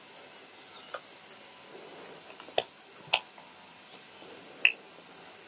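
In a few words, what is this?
hyena feeding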